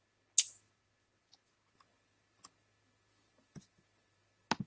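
Computer mouse clicks: one sharp click about half a second in, a few faint ticks after it, and a quick pair of clicks near the end, over a faint low hum.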